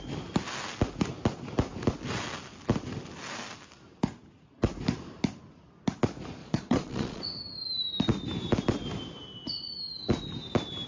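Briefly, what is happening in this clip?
Fireworks and firecrackers going off close by.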